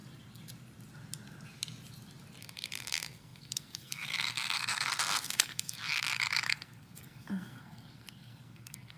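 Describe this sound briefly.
Plastic bubble wrap crinkling and crackling as hands pull it off small nail polish bottles.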